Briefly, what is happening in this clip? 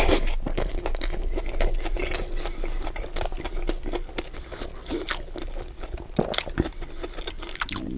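A man chewing a mouthful of burger, close to the microphone, with many short crunchy clicks and wet mouth sounds as he chews.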